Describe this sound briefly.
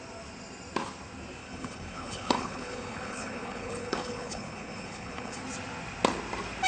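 Tennis ball struck by rackets and bouncing on a hard court.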